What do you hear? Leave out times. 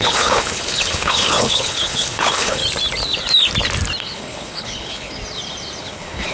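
Small birds chirping over and over.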